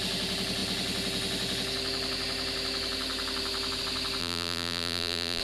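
Belt grinder running steadily, a constant motor hum under a high whine from the sanding belt; it cuts off suddenly near the end.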